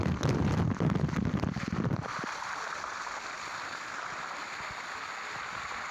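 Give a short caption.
Water gushing steadily from a pipe spout and splashing onto rock and a bather, a constant rushing hiss.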